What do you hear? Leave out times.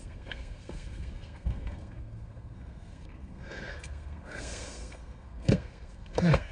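Mountain bike being lifted into the back of a car: scattered knocks early.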